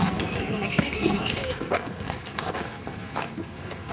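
Footsteps of a person walking along a dirt path through grass and undergrowth, an irregular series of steps, the first and loudest right at the start.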